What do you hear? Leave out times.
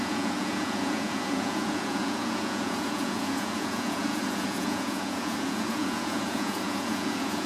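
A steady, unchanging mechanical hum and hiss. No separate scrape of strokes stands out.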